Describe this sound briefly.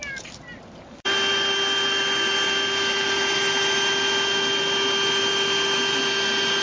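A steady machine running loud and unchanging.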